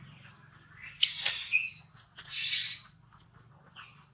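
Short, high-pitched animal squeaks and chirps, a few scattered calls, with a sharp click just after a second in and a louder, hissy squeal about two and a half seconds in.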